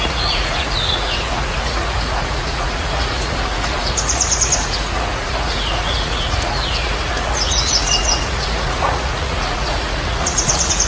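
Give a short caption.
Steady rain with birds calling.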